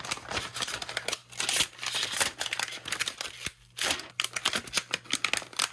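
A plastic film screen protector being destroyed by hand: a dense, irregular run of crackling and crinkling, stopping abruptly near the end.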